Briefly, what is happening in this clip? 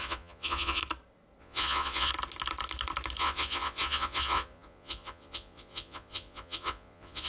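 Typing on a Motospeed CK61 mechanical keyboard with Kailh Box White switches. Each keystroke gives a sharp, audible click from the click bar inside the switch.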